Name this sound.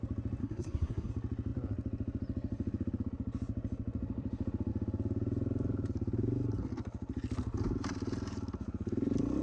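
dirt bike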